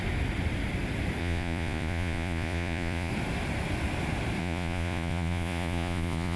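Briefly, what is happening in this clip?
Steady rushing of the Niagara River rapids, an even noise heaviest in the low range.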